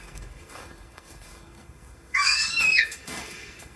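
A child's short, high-pitched squeal, about two seconds in, rising and then falling in pitch.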